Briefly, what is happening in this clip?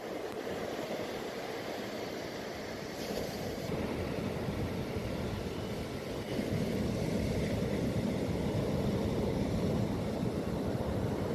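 Ocean surf breaking and washing up the beach, with wind buffeting the microphone.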